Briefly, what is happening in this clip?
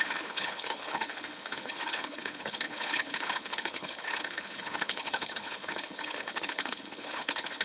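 Beaten egg sizzling in hot oil in a pan, scrambled with a spatula that scrapes and taps the pan.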